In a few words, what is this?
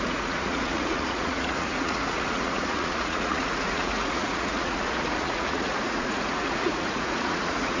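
stream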